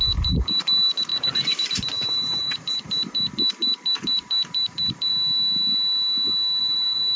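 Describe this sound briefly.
Rotary laser level receiver beeping: rapid short beeps.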